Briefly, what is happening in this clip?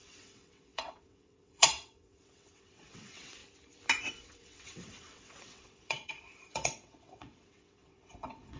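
Metal parts clinking and knocking on a metal workbench as a crankshaft and bearing are handled and set into an aluminium scooter crankcase half.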